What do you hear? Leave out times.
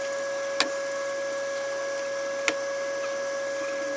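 Wood lathe's motor running with a steady whine while the spinning bowl is rubbed with a cloth, with a few faint clicks.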